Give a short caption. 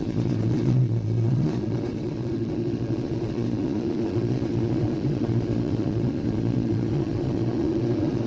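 The Mustang's 347 stroker small-block V8, built on a 302 block with FiTech fuel injection, running at idle.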